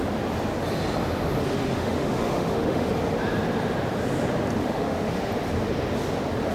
paris, notre dame, inside church
Interior Atmosphere in the Nave of Notre Dame in the early afternoon - the church reverbance echoing the steps and talks of the tourist visitor inavsion
international cityscapes - social ambiences and topographic field recordings